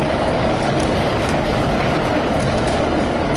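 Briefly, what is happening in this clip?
Vintage IRT Lo-V (low-voltage) subway cars running at speed through the tunnel, heard from inside the lead car. The running noise of wheels on rail and the car body is steady and loud, with faint clicks scattered through it.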